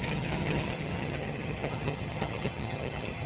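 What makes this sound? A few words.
steam train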